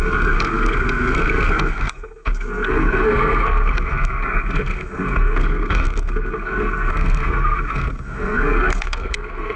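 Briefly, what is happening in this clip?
Toy remote-control jeep's motor and gears whining up close from on board, rising in pitch again and again as it speeds up and easing between bursts.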